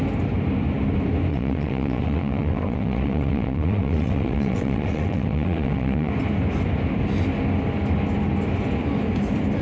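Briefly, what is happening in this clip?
Keisei Skyliner express train running at speed, heard from inside the passenger cabin: a steady rumble of the ride with a faint constant tone running through it.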